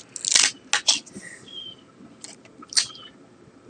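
Stiff cardboard trading cards being handled and flipped by hand, giving a few sharp clicks and snaps; the loudest come about half a second in and about three seconds in.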